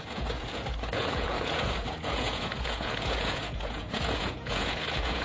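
Aluminium foil crinkling and crackling as it is folded and pressed down by hand around a fish, continuous with two brief pauses.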